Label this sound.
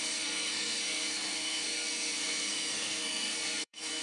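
engine room machinery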